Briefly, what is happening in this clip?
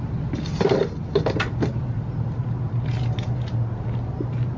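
Christmas ball ornaments clinking and knocking against each other and the metal-framed glass lantern they are being packed into, in scattered clusters of light clatter.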